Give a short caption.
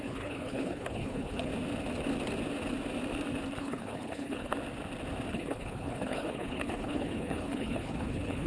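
Wind rushing over the camera microphone and the tyres of a Mojo HD mountain bike rolling over a loose dirt trail, a steady rumble with scattered small rattles and clicks from the bike.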